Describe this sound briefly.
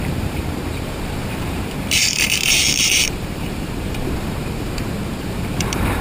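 Baitcasting fishing reel whirring in four short bursts.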